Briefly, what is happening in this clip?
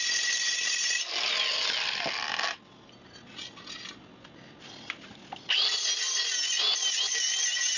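Cordless angle grinder grinding metal at a wheel hub, a steady high whine over harsh grinding noise.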